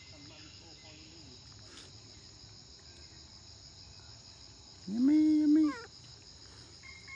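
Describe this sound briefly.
Steady, high-pitched insect chorus.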